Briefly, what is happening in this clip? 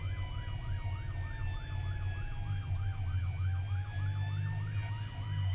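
Fire engine siren sounding as the truck drives, heard from inside the cab.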